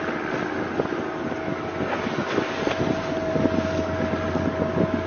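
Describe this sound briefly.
Wind buffeting the microphone over the steady low hum of a ship's engine at sea.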